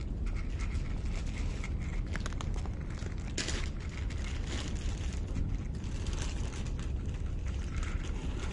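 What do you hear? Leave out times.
Cats chewing dry kibble: a string of small, irregular crisp crunches and clicks, over a steady low rumble.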